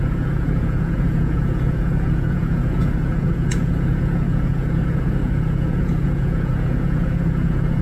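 A steady low hum, with a faint click about three and a half seconds in.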